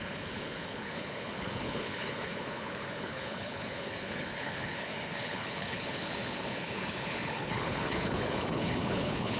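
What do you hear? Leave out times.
A-10C Thunderbolt II jets taxiing, their two General Electric TF34 turbofan engines giving a steady rushing noise with a faint whine.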